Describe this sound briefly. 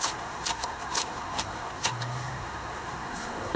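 Hand-forged steel herb chopper chopping parsley, its blade tapping sharply on the cutting board with each stroke.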